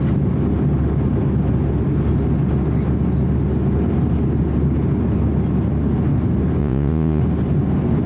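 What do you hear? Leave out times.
Steady low rumble of an Airbus A220-100 heard from inside the passenger cabin in flight: engine and airflow noise from its Pratt & Whitney PW1500G geared turbofans.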